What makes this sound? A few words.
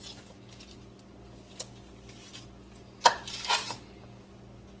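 knife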